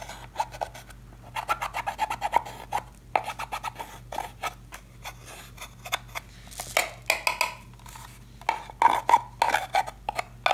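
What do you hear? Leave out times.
A thin metal tool scraping and digging pressed eyeshadow out of a plastic palette's pans, in runs of rapid scratchy ticks as the powder crumbles and flakes fall into a glass bowl of slime.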